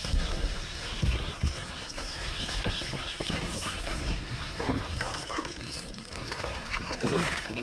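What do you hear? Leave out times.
A spinning reel is cranked as a hooked largemouth bass is reeled up to the boat, with scattered sharp knocks from handling the rod and boat.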